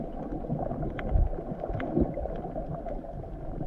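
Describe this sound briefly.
Muffled underwater water noise, a low churning rumble with gurgling, heard through a camera's underwater housing while snorkelling.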